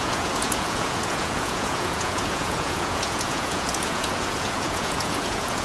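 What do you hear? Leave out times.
Steady hiss like rain on a surface, with many scattered faint ticks.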